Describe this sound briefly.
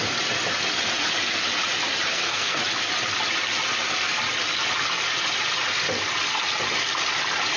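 Kitchen tap running into a stainless steel sink while pig intestines are rinsed and rubbed by hand in a plastic bowl and colander.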